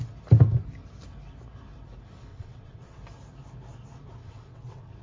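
Hands handling a pair of suede-and-mesh New Balance 574 sneakers, with faint scuffing and rubbing against the shoes. About half a second in there is one short, louder low thump.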